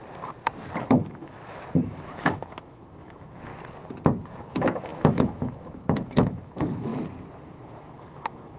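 Ratchet tie-down strap being worked: irregular sharp clicks and clanks from its metal ratchet buckle, busiest from about four to seven seconds in.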